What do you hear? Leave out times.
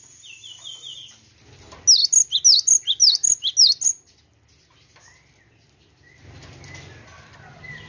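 Cinereous tit (gelatik batu) singing.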